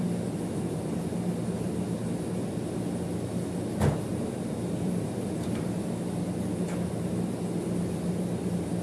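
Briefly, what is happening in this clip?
Steady machinery hum with a low drone and a faint high whine, broken by three sharp knocks of a sheet-metal air-conditioner panel being handled.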